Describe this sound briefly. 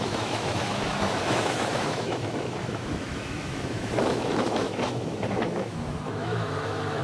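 A car driving, heard from a camera mounted outside on the hood: steady wind noise on the microphone over road and engine noise.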